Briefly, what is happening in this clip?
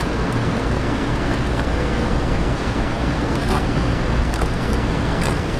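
Steady loud background noise of a fish market hall, with a few faint short scrapes of a knife filleting a flatfish on a plastic cutting board.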